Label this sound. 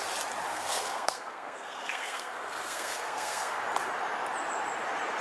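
footsteps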